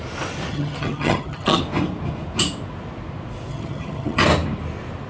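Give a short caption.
A few sharp metal knocks and clicks at irregular intervals, from small metal parts and a tool being handled on a workbench clamp.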